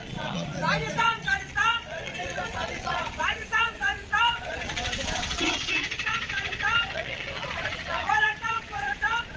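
A crowd of protesters shouting slogans together in repeated calls, with a noisier, more ragged stretch of shouting in the middle.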